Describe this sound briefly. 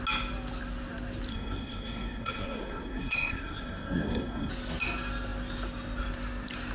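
Chopsticks clinking against a bowl while eating noodles.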